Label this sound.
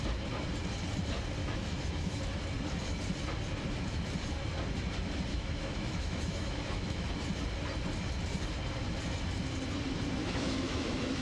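freight train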